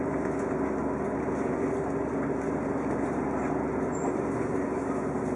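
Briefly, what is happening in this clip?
Orion V transit bus heard from inside the cabin: steady engine and drivetrain hum while riding.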